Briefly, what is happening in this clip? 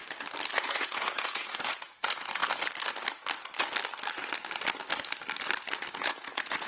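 Clear plastic bag crinkling and rustling as it is handled and worked off a graphics card. The crinkling is dense and crackly.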